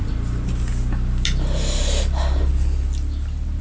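Close-miked eating: chewing and breathing while eating spicy chicken and rice by hand, with a short hiss of breath about two seconds in and a sharp click shortly before it, over a low steady hum.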